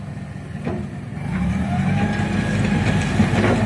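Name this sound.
loader engine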